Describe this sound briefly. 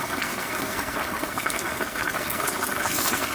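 A pot of broth simmering on a camp stove, bubbling steadily, with two sharp clicks of utensils.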